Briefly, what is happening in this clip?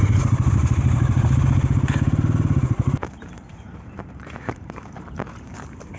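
A motorcycle engine running close by with a steady, even pulse.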